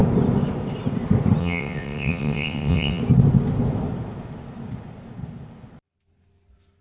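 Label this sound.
thunderstorm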